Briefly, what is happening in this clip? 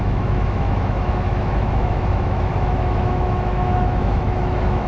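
DAF truck driving, heard from inside the cab: a steady diesel engine drone with road and tyre noise.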